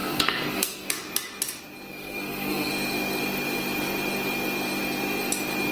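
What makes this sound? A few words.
forging hammer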